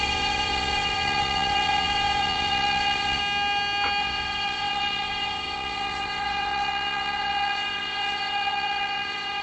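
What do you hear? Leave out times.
Civil air-defence siren sounding one long steady tone at a fixed pitch, swelling and fading slightly in loudness, over the low noise of street traffic. It is the annual September 18 air-raid siren sounded across Chinese cities in memory of the 1931 Mukden Incident.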